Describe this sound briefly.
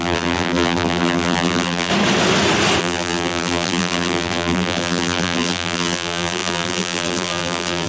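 Freight cars (tank cars and covered hoppers) rolling past close by: a steady rumble of steel wheels on rail with scattered wheel clicks.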